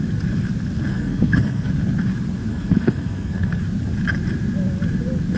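Wind rumbling on a handheld camera's microphone while walking on a dirt trail, with a few scuffing knocks from footsteps, the sharpest about two and a half seconds in.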